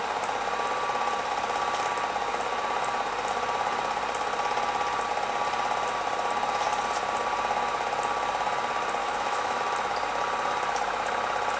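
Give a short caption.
Steady mechanical whirring and rattle of a running 8mm film projector, with a constant hum and occasional faint ticks.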